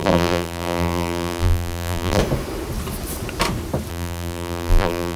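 Sharp taps and clicks a second or so apart, with a few dull low bumps, as a brush dabs and strokes white slip onto a paper resist on a potter's wheel bat.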